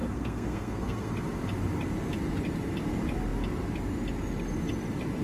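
Steady low rumble of a Volvo VNL860's D13 diesel engine heard inside the cab, with a regular light ticking a few times a second over it.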